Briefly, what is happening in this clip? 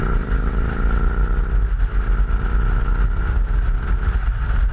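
KTM 990 SMT's V-twin engine running on the move.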